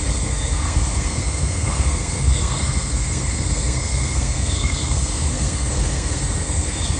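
Steady outdoor background noise, mostly a low rumble, with a few faint short high chirps scattered through it.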